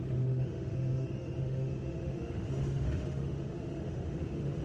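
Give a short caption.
A 2009 Orion VII Next Generation hybrid-electric transit bus with a Cummins ISB diesel and BAE HybriDrive, running.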